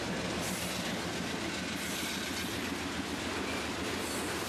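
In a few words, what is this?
freight train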